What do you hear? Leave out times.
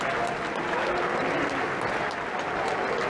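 Large theatre audience applauding steadily: a dense wash of clapping with individual sharp claps standing out.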